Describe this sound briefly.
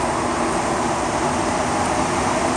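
Montreal Metro Azur rubber-tyred train running through a tunnel, heard inside the car: a steady, loud running noise with a few faint steady hums underneath.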